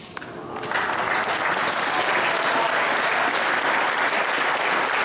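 Spectators applauding: a few scattered claps, then full, steady applause from about half a second in.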